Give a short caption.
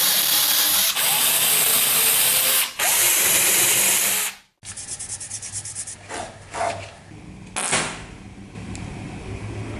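Utility knife scraping and cutting at a wooden handle blank, with a couple of sharp clicks.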